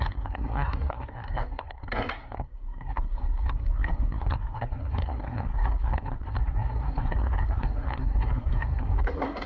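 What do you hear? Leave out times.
Child's tricycle rolling over a hard floor: a loud, continuous rumble and rattle with many small clicks.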